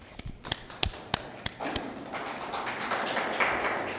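Several sharp taps as papers are handled at a lectern microphone, followed by a denser patter of clicks and rustling that builds toward the end.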